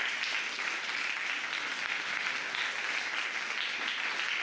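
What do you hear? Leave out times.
Audience applauding a named award winner.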